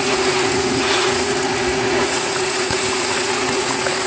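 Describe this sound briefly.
Vacmaster shop vac running with a steady hum, its hose nozzle sucking dried chicken droppings off a coop ledge, with occasional faint ticks.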